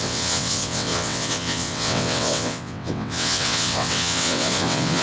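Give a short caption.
Tissue paper crinkling and rustling as a pair of heels is wrapped and packed back into a shoebox, with a few light knocks along the way.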